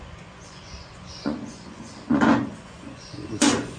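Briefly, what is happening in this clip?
Four separate knocks and clunks from tools and parts being handled at a workbench, some ringing briefly; the last is a sharp click.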